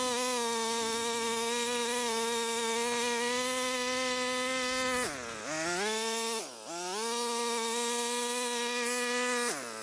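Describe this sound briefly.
Small gas-engine mini tiller running at high revs while its tines work through soil, a steady buzzing note. The pitch dips and recovers several times.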